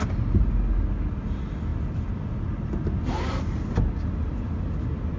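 Car heard from inside the cabin as it creeps forward at idle into an automatic car wash bay, a low steady rumble. A few sharp clicks come just after the start, and a short whirring rush comes about three and a half seconds in.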